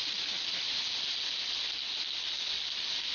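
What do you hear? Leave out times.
Heavy downpour of rain falling steadily onto flooded paving, a dense, even hiss.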